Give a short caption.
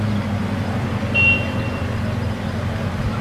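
An engine idling, a low steady hum.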